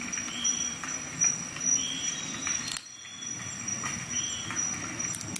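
Leatherman ARC multi-tool handled and worked, its knife blade flicked open and shut: metal clicks and short metallic ringing, a sharp snap about three seconds in and two quick ones near the end.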